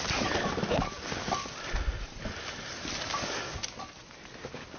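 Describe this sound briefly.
Footsteps and the rustle of ferns and brush as a hiker carrying a loaded pack pushes along an overgrown trail, with irregular brushing and knocking of gear.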